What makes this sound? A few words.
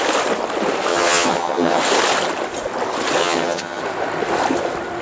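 stream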